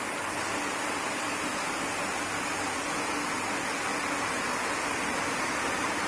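Water streaming and splashing out of a white-pepper making machine as it washes and peels pepper in its nylon-brush drum, pouring with the wet pepper into a basin: a steady rush of water. A single short knock comes near the end.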